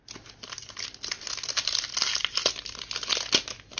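Foil wrapper of a 2021 NRL Priority trading card pack crinkling as it is handled and torn open. The crackle starts about a third of a second in and grows louder from about halfway.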